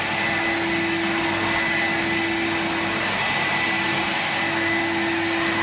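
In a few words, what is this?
vacuum cleaner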